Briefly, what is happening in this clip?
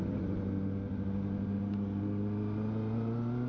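2023 Kawasaki ZX-10R's inline-four engine running at a steady low-speed cruise, heard from on the bike.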